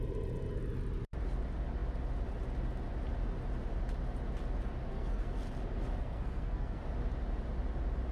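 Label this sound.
truck engine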